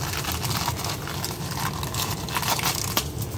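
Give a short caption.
Thin plastic packaging bag crinkling and tearing as it is ripped open by hand, a rapid run of crackles.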